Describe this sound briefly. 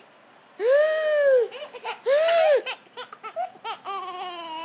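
An 8½-month-old baby laughing.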